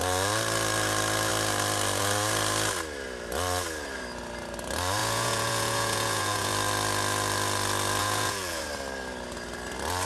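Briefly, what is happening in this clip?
Two-stroke chainsaw cutting into a felled oak trunk at full throttle. Its pitch sags each time the chain bites into the wood and climbs again when it is eased off, several times over.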